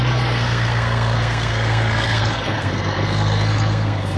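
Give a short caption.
Diesel engine of a USMC Amphibious Combat Vehicle, an eight-wheeled armoured vehicle, running as it drives over beach sand: a steady low drone with a faint high whine above it, which changes level and pitch abruptly several times.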